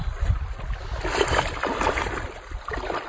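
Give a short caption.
Shallow, clear stream running over a bed of stones, with wind rumbling on the microphone.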